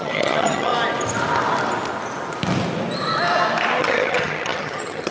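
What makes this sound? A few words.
futsal game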